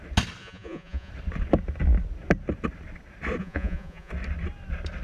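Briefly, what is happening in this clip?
Civil War muzzle-loading field artillery cannons firing blank charges: a series of sharp booms.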